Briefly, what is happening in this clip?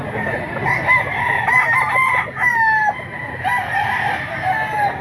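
Several gamecocks crowing at once, their calls overlapping and some trailing off downward in pitch, over a steady low background noise.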